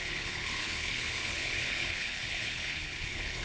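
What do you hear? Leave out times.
Go-kart motor running at speed from on board, its pitch rising and falling as the kart slows for corners and accelerates out, over a steady low rumble.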